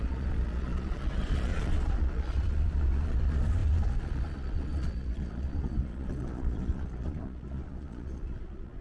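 City street traffic at a tram junction. A motor vehicle passes close, its low engine rumble loudest about three and a half seconds in, then the noise fades.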